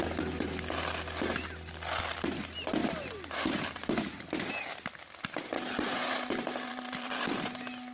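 Fireworks display going off in quick, irregular bangs and crackles from cakes, fountains and low aerial bursts.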